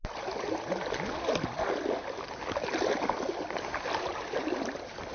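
Two anglers pushing on foot through tall grass: stalks swishing and brushing against their clothing, with footsteps and some splashing of shallow water. A thin steady high tone sounds behind it.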